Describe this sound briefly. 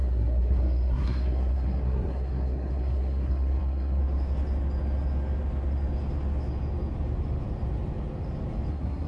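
Onboard sound of a Scania OmniCity CN230UB single-decker bus driving: a steady low diesel engine drone that shifts in pitch a few times as it gets under way, over road noise. Short knocks and rattles from the bus's interior fittings come through a few times.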